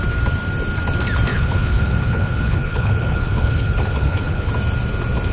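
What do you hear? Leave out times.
Steady winter outdoor background noise: a low rumble and hiss with a constant thin high tone, and scattered faint ticks.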